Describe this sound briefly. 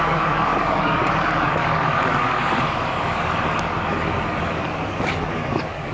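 Engine of a Jinli tracked machine running steadily.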